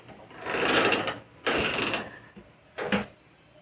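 Handling noises at a steel almirah as it is opened: a few scraping, rattling sounds and a short knock about three seconds in.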